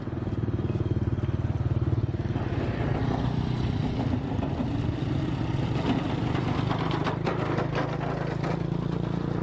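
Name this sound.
motorcycle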